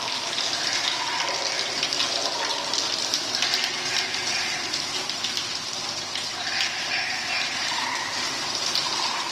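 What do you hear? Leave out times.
Water poured from raised metal buckets, gushing and splashing steadily into metal buckets and a plastic box below.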